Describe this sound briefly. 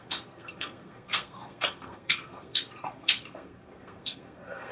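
Close-miked eating sounds of someone chewing soupy rabokki, ramen noodles and rice cakes.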